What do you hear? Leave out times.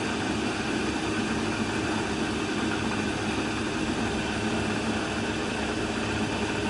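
CNC machining centre running with its horizontal spindle turning a 6 mm end mill: a steady machine hum with several held tones.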